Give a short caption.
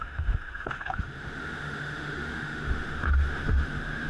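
Choppy sea water slapping and splashing irregularly against a camera held at the surface.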